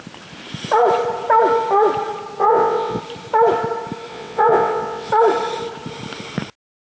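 A Walker–English cross coonhound barking treed: about seven short, evenly paced chop barks, each dropping a little in pitch. This is the hound's tree bark, which tells the hunter the quarry is up the tree.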